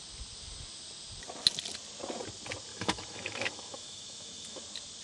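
A few light clicks and clinks of a key ring and fob being handled, bunched between about one and a half and three and a half seconds in, over a steady high hiss.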